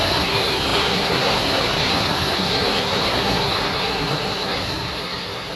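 Small waterfall: a steady rush of falling water, slowly fading out over the last couple of seconds.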